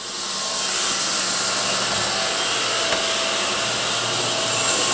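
Large custom-built bandsaw sawmill running with a steady, dense whir. The sound swells in the first second as a door opens onto it and grows a little louder near the end.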